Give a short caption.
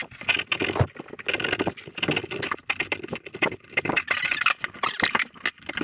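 A knife sawing and cutting through a pumpkin's rind and flesh close to the microphone: many short scraping strokes in quick runs, with brief pauses between.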